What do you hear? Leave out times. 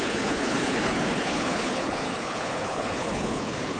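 Heavy storm seas breaking and washing around a ship's bow: a steady rushing of waves and spray, with wind.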